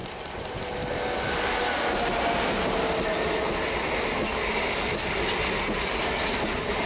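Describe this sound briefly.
Renfe high-speed Talgo train passing close at speed.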